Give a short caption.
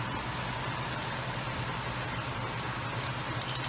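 Steady low mechanical hum.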